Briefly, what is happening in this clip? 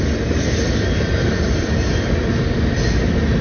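Freight train rolling past at close range: a steady rumble of steel wheels on the rails.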